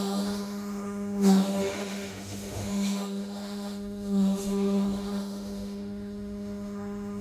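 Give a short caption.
OMP M2 V2 electric RC helicopter in flight: a steady, high buzzing whine of its motor and rotors that holds nearly one pitch.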